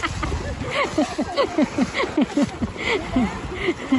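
Elephants wading through shallow river water. Over it comes a quick run of short calls, several a second, each falling in pitch.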